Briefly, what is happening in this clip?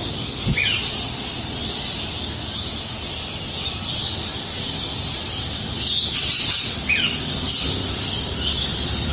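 Parrots calling.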